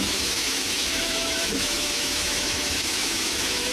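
Strips of pork frying gently in an oiled carbon-steel wok (Chinese wok) as they are stirred apart, a steady sizzling hiss.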